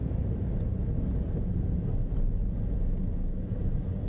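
Engine and road noise of a vehicle driving on a dirt road, heard from inside the cabin: a steady low rumble.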